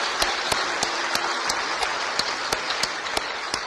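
Congregation applauding, a dense steady patter of many hands clapping that starts to taper off near the end.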